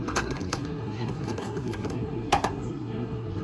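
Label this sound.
plastic containers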